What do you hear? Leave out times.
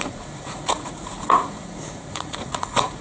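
A picture book's paper page being turned.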